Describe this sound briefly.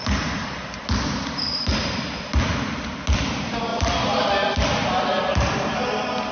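A basketball being dribbled on a hardwood gym floor.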